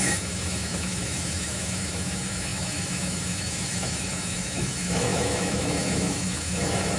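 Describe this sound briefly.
7mm-scale (O gauge) model goods wagons and a model steam locomotive running along the track, a steady mechanical rattle and whir with a hiss.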